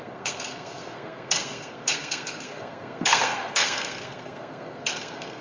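Steel rapier blades clashing in a fencing bout: a quick series of sharp metallic clinks, about seven, the loudest a little past the middle with a brief ring.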